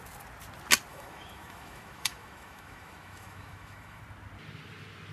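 Outdoor background noise with one sharp click about half a second in and a fainter click about a second later; a low hum comes up in the second half.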